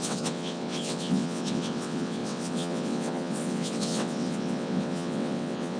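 Hands working a webbing strap and its fittings against a motorcycle frame: faint scratching and small scattered clicks, with one sharper knock about one and a half seconds in.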